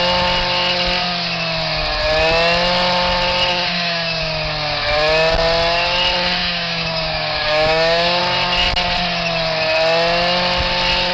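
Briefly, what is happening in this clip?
Handheld engine-driven crop cutter (brush-cutter type) running hard while cutting standing grain stalks.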